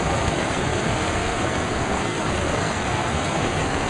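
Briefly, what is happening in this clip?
Shallow, fast mountain river rushing over rocks and gravel in small rapids.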